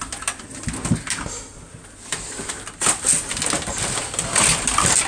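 Scattered light clicks, knocks and rustles at an irregular pace: an upright vacuum cleaner and its cord being handled while it is still switched off.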